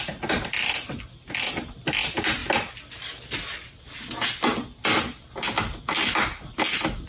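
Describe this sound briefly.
Ratchet wrench clicking in short irregular runs as it tightens the 10 mm bolts that hold the radiator fan shroud.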